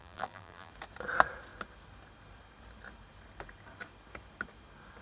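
Scattered light clicks and taps of hands working the plastic rain-sensor bracket and mirror housing at the top of the windscreen, with one sharper click about one and a half seconds in.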